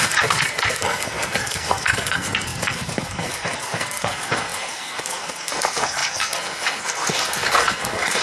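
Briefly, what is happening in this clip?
Hoofbeats of an Appaloosa–Percheron cross horse loping on sand footing: a continuous run of soft thuds and clicks in uneven groups.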